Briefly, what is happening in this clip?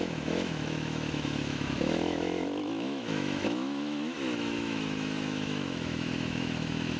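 KTM 350 EXC-F dirt bike's single-cylinder four-stroke engine running under way.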